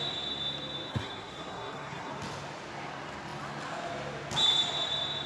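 Volleyball referee's whistle blown twice: one long blast already sounding at the start and fading over about a second and a half, then another loud blast about four and a half seconds in. Players' voices and a ball thud sound in between.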